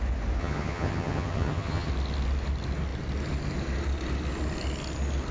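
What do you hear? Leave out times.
Steady, loud noise of heavy traffic on a toll road, a dense unbroken rumble strongest in the low end.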